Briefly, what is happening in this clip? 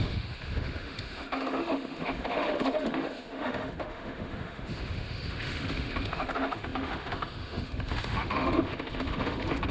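Mountain bike descending a dirt woodland trail: wind buffeting the microphone over the rolling noise of knobbly tyres on dirt and the bike rattling over bumps.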